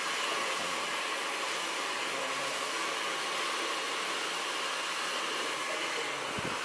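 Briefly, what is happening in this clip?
Handheld hair dryer blowing steadily.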